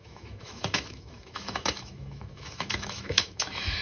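Tarot cards being handled and drawn from the deck: a few faint, irregular clicks and taps of card stock against the wooden table.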